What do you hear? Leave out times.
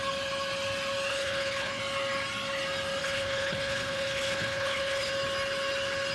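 Vacuum cleaner running steadily with its small brush attachment, a constant motor whine over a hiss that holds unchanged throughout.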